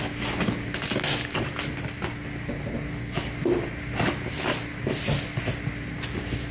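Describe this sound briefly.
Scissors snipping and cutting through plastic packing tape on a taped-up cardboard box, with the tape crinkling and tearing and a run of irregular sharp clicks.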